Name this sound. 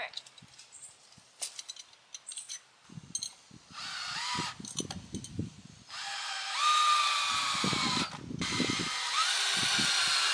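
cordless drill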